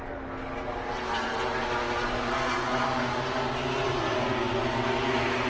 British Motorcycle Grand Prix 2018 ... moto grand prix ... free practice four ... maggotts ... lavalier mics clipped to baseball clap ...